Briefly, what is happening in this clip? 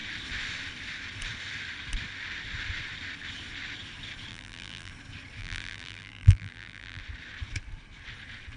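Mountain bike riding down a dirt trail, heard from a camera mounted on the rider or bike: a steady rush of tyre and wind noise with sharp knocks and rattles as the bike hits bumps.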